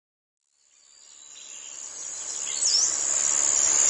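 Silence for about a second, then a countryside ambience fades in: a steady high insect chirring like crickets, with a single short bird chirp a little before the end.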